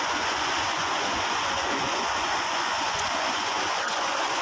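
Muddy floodwater rushing steadily through a flooded underpass, a constant hiss of flowing water, with a brief click about four seconds in.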